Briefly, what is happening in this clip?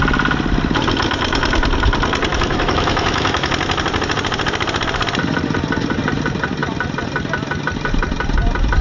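Single-cylinder diesel engines of two-wheel walking tractors running with an even, rapid chugging as the tractors labour to pull through deep mud.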